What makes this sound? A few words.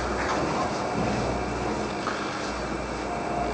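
breathing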